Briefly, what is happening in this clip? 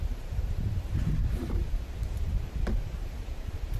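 Pepper paste pulp being pressed through a coarse sieve by hand.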